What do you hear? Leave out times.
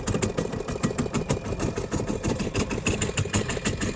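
Fishing boat engine running steadily with a fast, even chugging.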